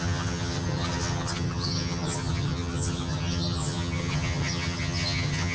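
Two cats eating chunky cat food from plastic trays, with soft, irregular chewing clicks and smacks over a low outdoor rumble. A few faint bird chirps come in near the middle.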